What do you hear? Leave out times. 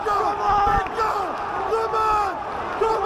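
Football stadium crowd erupting in a loud roar of celebration at a goal, with men close by screaming and shouting.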